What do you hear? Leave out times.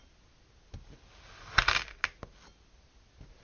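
Kinetic sand crunching as a round metal cutter is pushed down into a flattened slab, each push a short gritty crunch.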